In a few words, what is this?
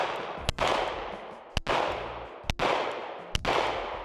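pistol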